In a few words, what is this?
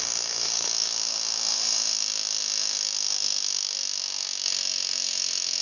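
background noise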